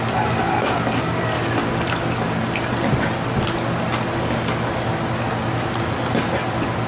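Close-miked eating: chewing and biting into crispy fried food, with scattered sharp clicks from utensils and crunching. The loudest clicks come about half a second in and near the end, over a steady low hum.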